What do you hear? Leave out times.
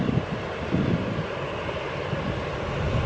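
Distant twin-engine jet airliner's engines running with a steady rushing hum and faint whine as it rolls along the runway.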